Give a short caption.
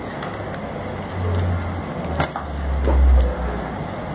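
Glossy slime being stretched and folded by hand, giving a few faint sticky clicks and pops.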